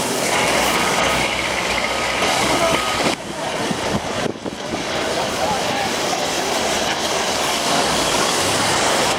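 Busy city ambience: a dense, steady wash of crowd chatter and traffic noise. The sound changes abruptly about three seconds in and again about a second later.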